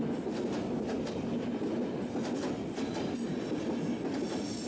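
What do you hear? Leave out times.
Passenger train passing close by.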